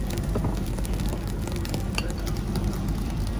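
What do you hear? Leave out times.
Thick cuts of wagyu beef sizzling on a wire mesh grill over charcoal, a steady hiss with scattered sharp pops and clicks.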